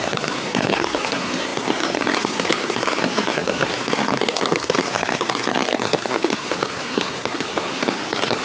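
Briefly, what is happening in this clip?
Steady rain falling on shallow standing water and wet stone paving, a dense even hiss dotted with many separate sharp drop ticks.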